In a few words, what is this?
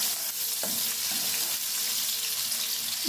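frying onions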